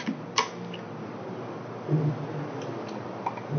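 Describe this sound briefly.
Squeeze clamp and hand tools worked against the aluminium extrusion frame of a belt conveyor.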